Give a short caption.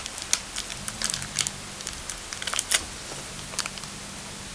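A thin plastic piping bag crinkling as it is squeezed and kneaded by hand.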